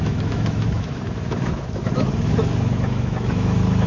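Club Car gas golf cart's small engine running while the cart drives across rough grass, with the body rattling and clicking over the bumps.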